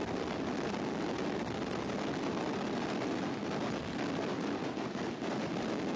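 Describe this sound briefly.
Bolognese firework battery going off at ground level: firecrackers and fountains detonating so rapidly that they merge into one loud, steady din.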